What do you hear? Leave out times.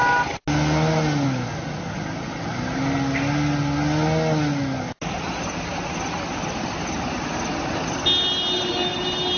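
Road traffic with vehicle horns honking several times.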